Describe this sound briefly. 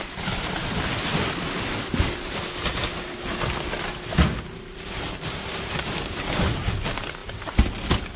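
Plastic garbage bags rustling and crinkling as they are handled and trodden on, with scattered knocks and thumps as the trash inside shifts.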